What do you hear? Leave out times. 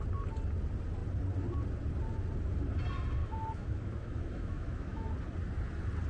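City street ambience: a steady low rumble of road traffic, with scattered short faint beeps and a couple of brief clatters.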